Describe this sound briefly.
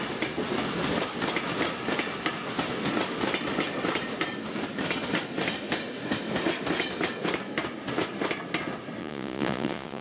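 BR Standard Class 9F steam locomotive running past under steam with a train of coaches.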